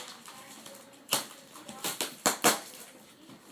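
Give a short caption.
A cardboard shipping box being torn open by hand.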